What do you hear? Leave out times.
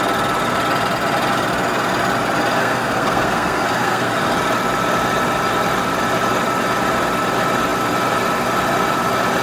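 Kearney & Trecker horizontal milling machine running under a steady cut, its 3.5-inch high-speed steel shell mill face-milling a cast iron part. An even machine drone with a steady high-pitched whine through it, cutting smoothly and easily.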